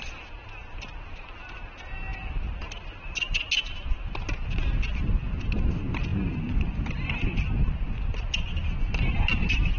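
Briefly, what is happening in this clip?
Tennis rally on a hard court: a string of sharp ball strikes off the racquets and ball bounces.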